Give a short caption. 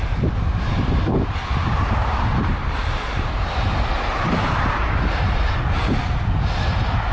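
Wind buffeting the microphone of a bike-mounted camera while cycling, a steady rumble with tyre and road noise underneath.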